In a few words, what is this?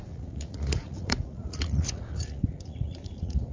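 fishing pliers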